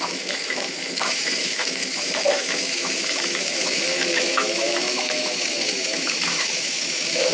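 Raw country chicken pieces sizzling in hot oil and golden-fried onions in an aluminium pressure cooker, a steady hiss with a few scattered clicks and taps. The sizzle grows louder about a second in.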